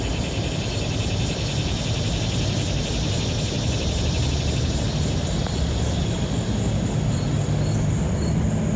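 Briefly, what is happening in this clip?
A steady high insect trill.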